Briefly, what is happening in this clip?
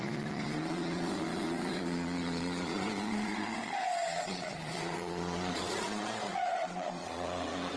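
Heavy diesel truck with a straight-pipe exhaust accelerating hard: the engine note climbs, drops and climbs again through several gear changes.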